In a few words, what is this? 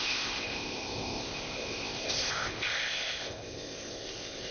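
air hiss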